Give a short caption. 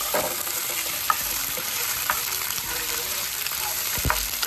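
Food frying in a hot pan.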